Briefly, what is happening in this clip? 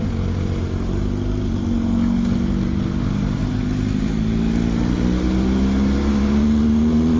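Honda NC 750's parallel-twin engine heard from the rider's seat, pulling uphill.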